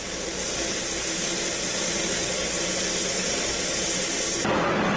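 Steady hissing rush around the stopped Darjeeling Himalayan Railway steam locomotive while it takes on water and coal. Near the end it gives way abruptly to a louder, fuller rushing noise.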